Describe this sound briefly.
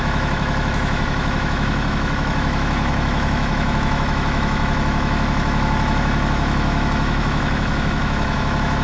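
Tractor engine running steadily.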